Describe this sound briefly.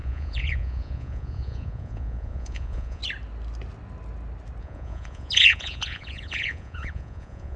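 Budgerigars chirping.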